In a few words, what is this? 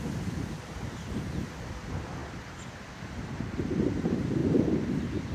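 wind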